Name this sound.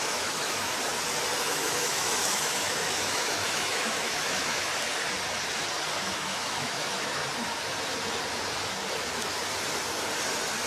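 model train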